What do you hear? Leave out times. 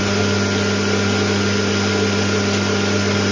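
Steady hum of running laboratory machinery, several constant tones over a low drone.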